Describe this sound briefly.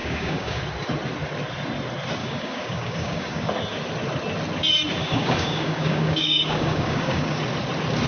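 A train passing close by.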